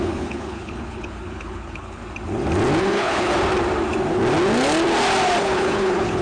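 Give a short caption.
A car engine revving.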